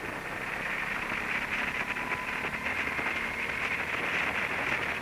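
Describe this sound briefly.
Go-kart running on track, heard from its onboard camera.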